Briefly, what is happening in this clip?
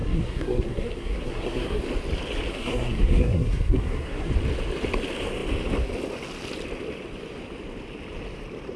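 Strong gusty wind buffeting the microphone over choppy river waves washing against the bank, with a few small clicks and taps.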